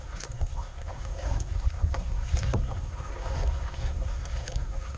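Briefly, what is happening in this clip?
Kayak paddle strokes in calm river water: the blade dips and pulls with splashes and drips, over low, uneven rumbles of wind on the microphone.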